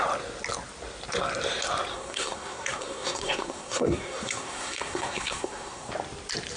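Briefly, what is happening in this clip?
A child chewing a mouthful of panta (water-soaked) rice close to a clip-on microphone: soft, wet chewing with many scattered lip smacks and mouth clicks.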